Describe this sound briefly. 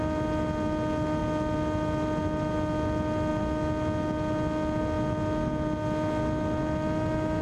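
RC model aircraft's motor and propeller, heard through the onboard camera: a steady humming tone with a row of overtones, holding nearly one pitch, over a rush of wind noise.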